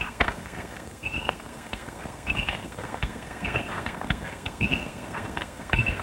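Footsteps and twigs crackling as people move through undergrowth, with sharp irregular snaps. Under them a small animal's short, high chirp repeats about once a second.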